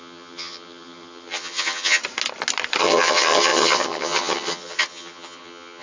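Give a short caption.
Close handling noise.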